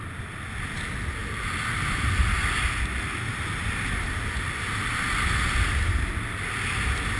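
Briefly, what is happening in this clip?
Skis running down a snowy piste.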